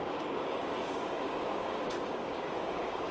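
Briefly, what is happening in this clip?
Bombardier R62A subway car running through a tunnel, heard from inside the car: a loud, steady rumble of steel wheels on rail, with a few faint clicks over it.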